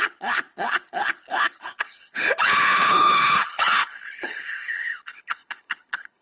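A person laughing in quick repeated bursts, then a loud high-pitched scream lasting about a second, about two and a half seconds in, followed by a few short broken bursts of laughter.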